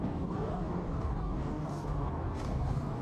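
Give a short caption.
Snowmobile engine running hard at speed, its pitch rising and falling, over the continuous rush and spray of the track skimming across open water, slush and ice.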